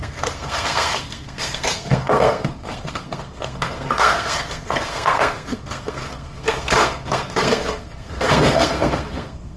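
Hands opening a cardboard trading-card blaster box and handling the packs inside: scattered rustling and crinkling with sharper knocks, loudest about 2.5, 4.5, 6.8 and 8.5 seconds in.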